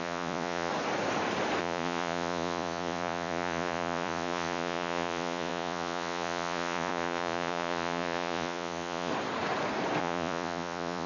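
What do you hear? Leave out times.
Small waves breaking and washing up a sandy beach.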